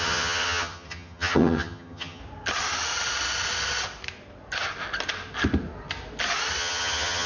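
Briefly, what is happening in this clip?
Cordless drill boring into a wooden block with a 10 mm metal-cutting twist bit.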